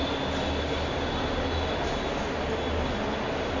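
Steady low hum with an even background hiss and no distinct events: the running background noise of the room.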